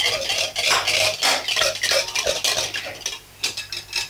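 Metal wire whisk beating a thin liquid batter in a glass bowl: quick, repeated clicking and scraping strokes of the wires against the glass, with a short pause about three and a half seconds in.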